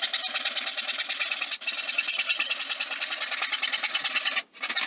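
Hand backsaw cutting across a wooden fence picket board in quick, even back-and-forth strokes. The rasping rhythm stops a little before the end as the cut finishes.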